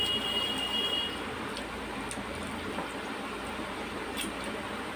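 Fingers mashing and mixing rice with dal on a metal plate: soft wet squishing over a steady hiss, with a few sharp clicks against the plate.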